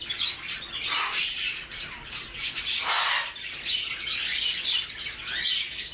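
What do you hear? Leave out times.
Two-month-old Harlequin macaw chick (a blue-and-gold × green-winged macaw hybrid) making a continuous stream of rapid, raspy squawks.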